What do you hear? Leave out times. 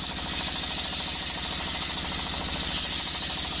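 Stationary single-cylinder diesel engine running steadily, driving a large circular saw blade that rips lengthwise through a coconut log, the blade's cutting hiss over the engine.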